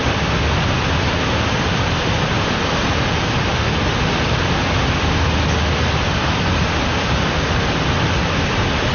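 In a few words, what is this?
traffic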